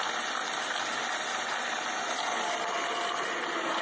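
Homemade ball mill running with its star-roller drum turning on roller wheels: a steady mechanical whir with faint scattered clicks.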